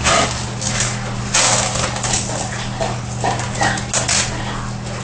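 Dried beans rattling and rustling against a metal tray as hands scoop and sift through them, in a few short, irregular bursts of clatter.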